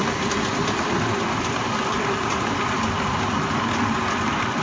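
H0-scale model train of tank wagons rolling along the track: a steady rumble of metal wheels on the rails, with faint irregular clicks as the wheels cross the rail joints.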